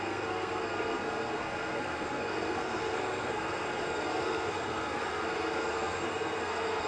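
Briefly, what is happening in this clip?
Small benchtop band saw running steadily while its blade cuts through a thick oak board.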